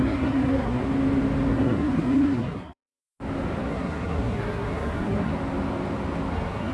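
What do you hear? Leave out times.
Metro train heard from inside the carriage while running on elevated track: a steady running noise with a constant low hum.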